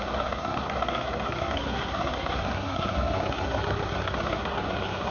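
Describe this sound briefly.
Kubota tractor's diesel engine running steadily as the tractor drives by, towing a sprayer tank trailer.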